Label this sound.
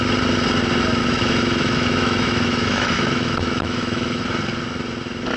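motorcycle engine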